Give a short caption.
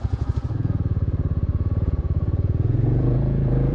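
Motorcycle engine running under the rider with a fast, even pulsing beat.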